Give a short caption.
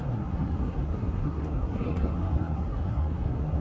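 Steady road and engine noise of a car driving at highway speed, heard from inside the cabin: an even low rumble with no changes.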